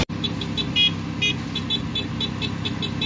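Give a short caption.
Engine of a small passenger vehicle running steadily, heard from inside the cabin while driving.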